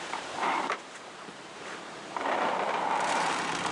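Paintballs pouring from a plastic container into a paintball marker's hopper: a dense, continuous rattle that starts about two and a half seconds in. A brief clatter about a second in comes from the container being handled.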